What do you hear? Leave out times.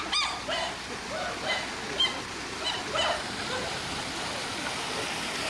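Chimpanzees calling.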